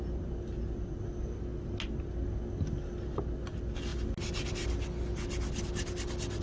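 Paper tissue rubbing over a steel chisel ferrule and handle in quick back-and-forth strokes, about eight a second, starting about halfway through. There are two light ticks before the strokes begin.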